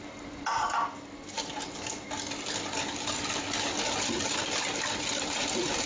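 Metal wire whisk stirring gelatin into warm water in a ceramic bowl to dissolve it: a rapid, steady clatter of the wires against the bowl that starts about one and a half seconds in, after a couple of brief knocks.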